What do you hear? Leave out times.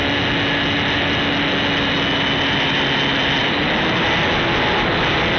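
Brushless electric motor and propeller of an XK DHC-2 Beaver RC plane heard from a camera mounted on it in flight: a steady whine under heavy wind rush on the microphone.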